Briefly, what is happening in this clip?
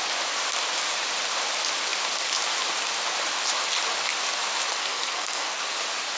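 Steady rain falling, an even hiss with many scattered individual drop ticks.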